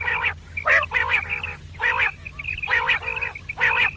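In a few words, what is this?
quail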